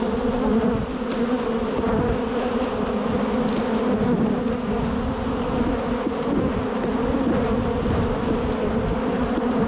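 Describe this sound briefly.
Swarm of honeybees buzzing in large numbers around an opened hive as its frames are being worked, a dense, steady hum.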